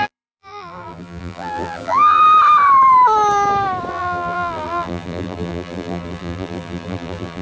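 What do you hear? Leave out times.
A toddler crying.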